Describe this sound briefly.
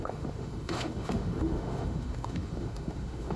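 Pot of water at a boil with jumbo pasta shells, bubbling steadily. Light clicks and knocks come now and then as a utensil stirs the shells against the stock pot.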